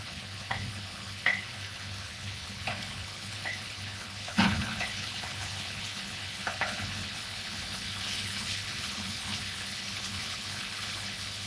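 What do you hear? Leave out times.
Chicken pieces sizzling as they are shallow-fried in hot olive oil, the sizzle growing steadily louder as more pieces go into the pan. A wooden spoon knocks now and then against the bowl and pan as the pieces are pushed in.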